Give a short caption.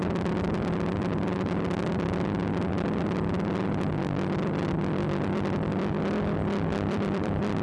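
DJI Phantom quadcopter's motors and propellers buzzing steadily at close range, heard from the camera mounted on the craft, with air rushing past.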